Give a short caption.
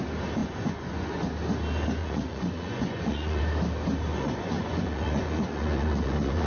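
Indian Railways passenger coaches rolling slowly past close by, wheels clicking rhythmically over rail joints; the sound thins out as the last coach moves away.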